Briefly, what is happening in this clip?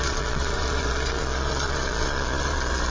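Salt truck running with its Buyers SaltDogg 3-yard electric hopper spreader working, the spinner throwing rock salt onto pavement: a steady mechanical hum with scattered light ticks.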